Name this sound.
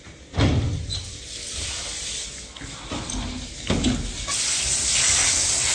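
hiss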